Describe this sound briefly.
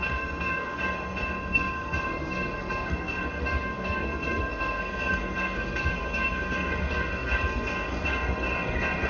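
Railroad grade-crossing warning bells, more than one, ringing together in a steady, unbroken repeating ring: the crossing's warning that a light rail train is approaching.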